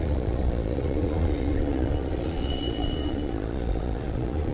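Brussels metro train braking into the station: a steady low rumble of wheels and running gear, with brief high-pitched wheel or brake squeals, and a short hiss about two and a half seconds in.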